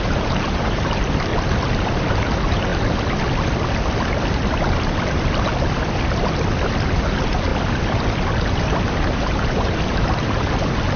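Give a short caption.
Steady, unchanging rushing noise, like running water or hiss, with no pitch or rhythm. It is the masking sound bed of a subliminal affirmation track.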